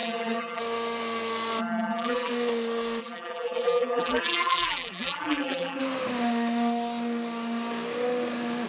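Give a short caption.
Hand-held immersion blender running in a pot of thick red lentil soup, puréeing it.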